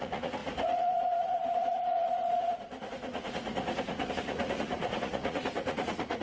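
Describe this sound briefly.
Narrow-gauge steam train running, its wheels clattering on the rails.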